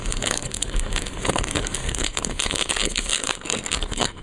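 Foil Pokémon booster pack wrapper crinkling and tearing as it is ripped open by hand, a dense run of irregular crackles.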